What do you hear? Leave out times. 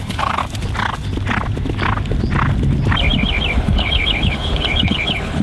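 A horse galloping on turf: hoofbeats.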